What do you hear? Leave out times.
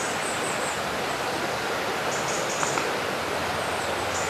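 Outdoor birdsong over a steady background hiss.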